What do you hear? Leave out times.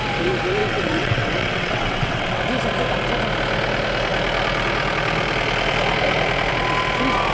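Outdoor crowd ambience: faint, indistinct voices over a steady noise haze, with vehicles running in the background.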